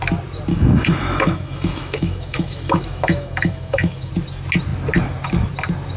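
Engine oil glugging out of the spout of a large unvented oil bucket into a funnel: faint irregular clicks and gurgles a few times a second, with a low steady hum underneath. It pours with difficulty because air can only get back into the bucket through the spout.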